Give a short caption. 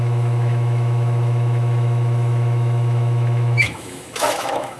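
Expobar espresso machine's pump humming steadily while a shot of espresso pours.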